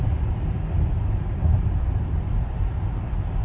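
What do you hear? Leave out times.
Steady road and engine noise inside a car's cabin at highway speed, a low, even rumble of tyres and wind.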